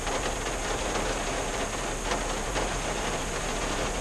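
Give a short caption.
Rain falling on a 1974 Valiant, heard from inside the car's cabin: a steady rush of rain with many separate drop taps scattered through it.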